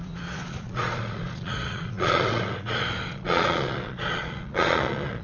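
A man breathing hard and fast, gasping for air after an all-out timed workout. The breaths come about one or two a second and get louder about one and a half seconds in. A steady low hum runs underneath.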